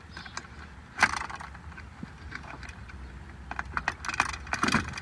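Light clicks and knocks of parts being handled at a truck's steering column while a new clock spring is fitted, with one sharper knock about one and a half seconds in and a quicker run of clicks near the end.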